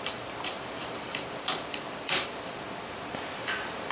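Scattered light clicks and taps of a small screwdriver and screw against a Toshiba Satellite L755 laptop's screen frame as a screw is set to hold the LCD panel in, the sharpest click about two seconds in.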